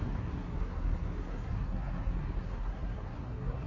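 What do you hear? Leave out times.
City street ambience: a steady low rumble of road traffic with no distinct single event.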